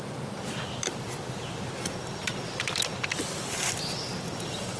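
Knife blade being rocked and pressed through the fibres of a green wooden pole while cutting a notch, giving a few sharp clicks and cracks, with a quick cluster of them about two and a half seconds in.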